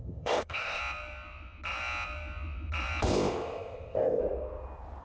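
Two steady buzzer tones of about a second each, like a test countdown, then a single sharp starter-pistol shot, the loudest sound, followed by a rising whoosh. A short click comes just before the first buzz.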